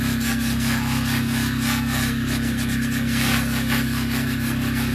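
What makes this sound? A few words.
scrubbing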